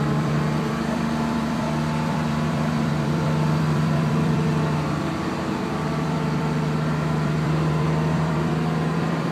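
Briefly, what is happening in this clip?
Truck-mounted crane's engine running steadily as it powers the boom lowering a whole palm tree.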